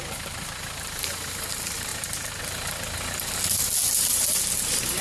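Land Rover Defender pickup's engine running steadily at low revs as it crawls over rough woodland ground. A high hiss rises about three and a half seconds in, and a single sharp knock comes near the end.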